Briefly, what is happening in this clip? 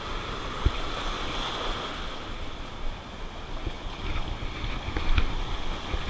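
Surf washing and churning over the shore in uneven surges, with wind buffeting the microphone and a few faint clicks.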